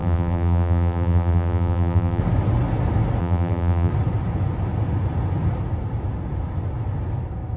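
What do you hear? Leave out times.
Heater blower fan of a fourth-generation Honda CR-V, newly replaced, blowing air into the cabin.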